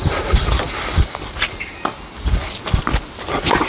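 Tennis ball bounces and court-shoe footsteps on a hard court, heard as a handful of separate thuds, then a racket striking the ball on a one-handed backhand shortly before the end.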